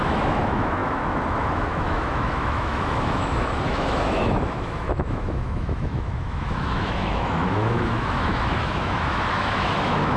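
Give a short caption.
Road and traffic noise from a moving vehicle in city traffic: a steady low rumble of engine and tyres, with a hiss that swells a few times.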